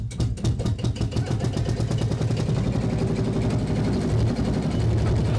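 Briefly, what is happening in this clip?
1953 Field Marshall Series 3A tractor's single-cylinder two-stroke diesel running after being started on the handle: a rapid, even chugging.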